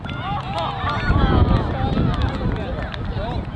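Several high voices calling out and chattering at once, overlapping so that no words come through, with a low rumble swelling briefly in the middle.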